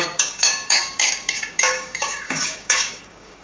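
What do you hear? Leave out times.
Metal spoon scraping and tapping against a small saucepan to get the last of the honey-and-vinegar mixture out.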